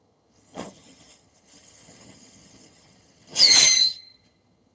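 K-33 Shark firecracker with its fuse spitting and hissing, then the charge venting as a loud, brief screech with a falling whistle about three and a half seconds in. It does not explode: the firecracker is a dud that burns out.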